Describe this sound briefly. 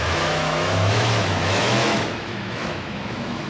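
Monster truck engine revving hard.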